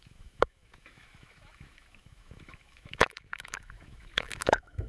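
Water washing along the side of a fishing boat. A single sharp knock comes about half a second in, and a cluster of knocks and splashes follows in the second half.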